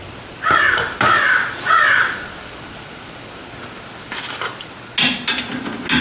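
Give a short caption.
Socket wrench working on the 5/8-inch mounting bolts of a C3 Corvette front brake caliper as they are loosened: scattered metal clinks and clanks of the tool against the bolt and caliper.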